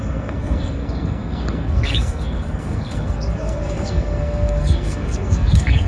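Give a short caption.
Birds chirping: many short, high chirps scattered through.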